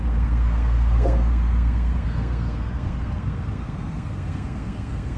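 Street traffic: a heavy vehicle's low rumble, loudest over the first couple of seconds and then fading, with one sharp click a little over a second in.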